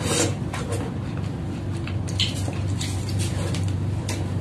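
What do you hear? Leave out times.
A person chewing and biting cooked drumstick (moringa) pods by hand.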